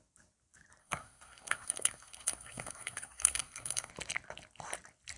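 Maltese dog chewing food, a quick run of small crunches and mouth clicks starting about a second in.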